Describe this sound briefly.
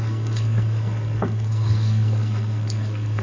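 Kitchen sounds.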